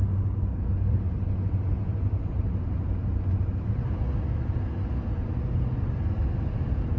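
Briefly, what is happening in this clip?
Cab interior sound of a 2001 Chevrolet Silverado K3500's 6.6-litre Duramax turbo-diesel V8 under way: a steady low engine drone over road noise.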